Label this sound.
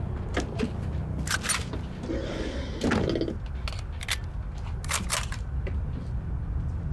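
film soundtrack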